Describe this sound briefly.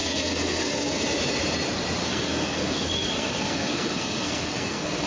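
Passenger cars of a CSX train rolling past on the rails with a steady rumble and clatter.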